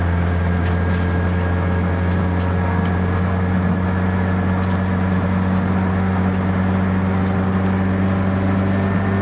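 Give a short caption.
Peugeot 106 race car's four-cylinder engine running hard under load, heard from inside the stripped, roll-caged cabin.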